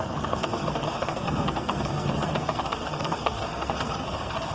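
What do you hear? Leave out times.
Steady heavy rain: a dense patter of drops hitting a surface.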